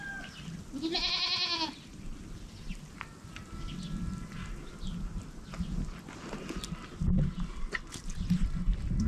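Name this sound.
tool strikes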